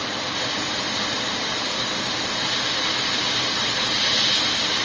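Hot air rework station blowing a steady hiss of hot air over a newly placed LED driver chip on a logic board, heating its solder to reflow the chip; the hiss swells slightly about three and a half seconds in.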